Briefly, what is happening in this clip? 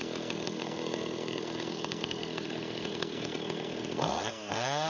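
Stihl 041 Farm Boss two-stroke chainsaw revved in two quick blips.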